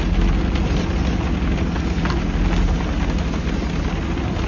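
Rain falling on a car's roof and windows, heard from inside the cabin: a steady hiss with a few faint drop ticks over a low rumble.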